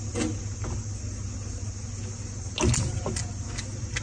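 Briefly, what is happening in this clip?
Tokay gecko lunging at a worm held out on a wooden stick.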